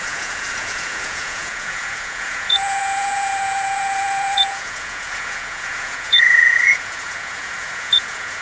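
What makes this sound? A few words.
model steam locomotive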